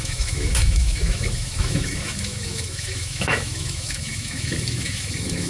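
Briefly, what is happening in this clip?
A mason's trowel tapping concrete blocks into place on a wall.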